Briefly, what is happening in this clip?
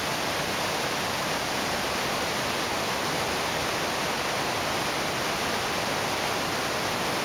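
Potomac River rapids at Great Falls: a loud, steady rush of white water pouring over rocks.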